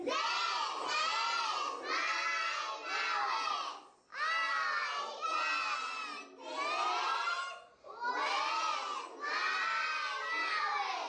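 A group of young children chanting loudly together in unison, phrase after phrase, with a couple of short breaks. They are reciting English classroom commands about the senses and parts of the face.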